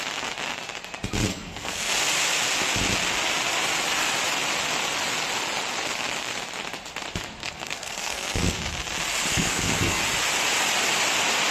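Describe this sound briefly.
Traditional Kerala temple fireworks barrage: a dense, unbroken crackle like heavy rain.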